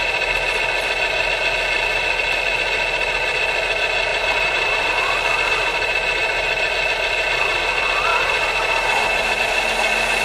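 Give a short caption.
Radio-controlled model dump truck's electric drive whining, rising and falling in pitch as it drives in, over a steady mechanical whine.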